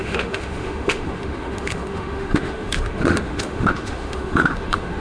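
Slate pencil being bitten and crunched right at a clip-on microphone: a handful of sharp, irregular snaps and crunches, the loudest from about halfway through.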